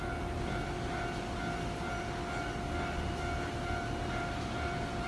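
Keikyu 1000-series electric train standing at the platform, its on-board electrical equipment giving a steady hum with a few fixed whining tones over a low rumble.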